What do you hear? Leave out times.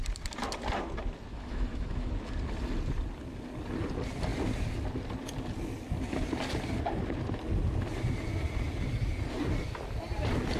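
Mountain bike ridden fast down a dirt trail, heard from a handlebar-mounted camera: wind rushing over the microphone, tyres on dirt and the bike's frame and chain rattling, with sharp knocks over bumps.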